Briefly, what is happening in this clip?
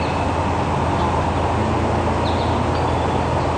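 Spring forest ambience: songbirds singing in short, high, thin notes scattered throughout, over a faint steady low drone.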